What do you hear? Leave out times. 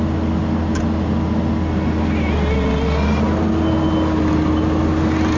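Kubota SVL75 compact track loader's diesel engine working under load as the machine drives on ice on studded rubber tracks; the engine note sags and picks back up several times, over scraping and clatter from the tracks.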